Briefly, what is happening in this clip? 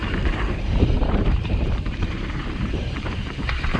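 Downhill mountain bike ridden fast over rough trail: wind rushing over the action camera's microphone, with the tyres on dirt and rock and the bike clattering over bumps in a constant stream of small knocks.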